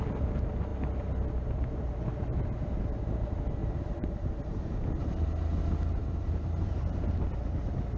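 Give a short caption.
Motorcycle engine running under way, its note rising and falling with the throttle, over heavy wind buffeting on the microphone.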